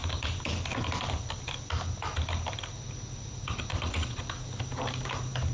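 Computer keyboard being typed on: quick, irregular key clicks in two runs, with a short pause a little past halfway.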